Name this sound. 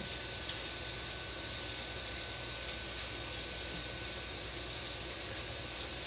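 water tap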